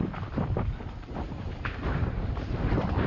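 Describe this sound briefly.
Dirt bike ridden along a rough forest trail, heard through a body-mounted camera: a steady rumble of engine and wind buffeting, broken by scattered knocks and rattles from bumps in the ground.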